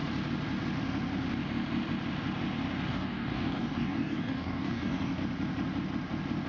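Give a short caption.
Honda VFR800 Interceptor's V4 engine idling steadily.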